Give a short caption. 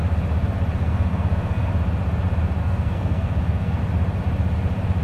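Wright Solar-bodied Scania single-decker bus under way, heard from inside the passenger cabin: a steady low engine drone with road rumble. A couple of faint rattles tick through it.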